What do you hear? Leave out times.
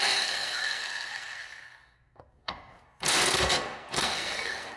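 Electric impact wrench running in three bursts as it loosens the fuel-tank strap bolts.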